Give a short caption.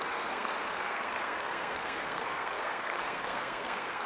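Concert audience applauding steadily, a dense, even clatter of many hands.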